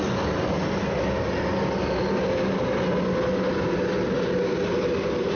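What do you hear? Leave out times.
Outboard engines of racing powerboats running at speed, a steady drone whose pitch drifts slightly as the boats run the course.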